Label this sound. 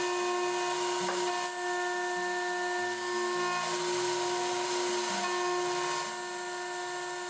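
CNC router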